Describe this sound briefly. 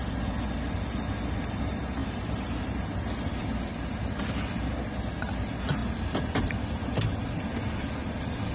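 Steady low rumble of a motor vehicle.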